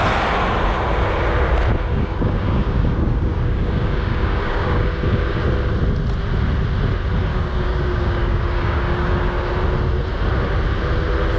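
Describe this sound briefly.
Electric scooter in motion: a steady whine from its electric motor that drifts up and down in pitch with speed, over heavy wind rumble on the microphone.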